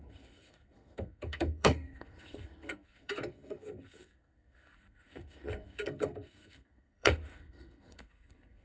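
Irregular metal clicks and clunks from a gear puller being worked with a bar on a Denso 7SB16C AC compressor's clutch pulley, with one sharp, loud metallic knock about six and a half seconds in.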